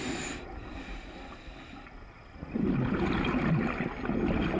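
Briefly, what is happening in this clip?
Scuba diver breathing through a regulator underwater.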